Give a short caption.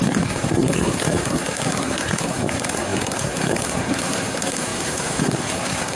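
A bicycle in motion on a paved road, wind rushing and buffeting over the microphone with a low rumble.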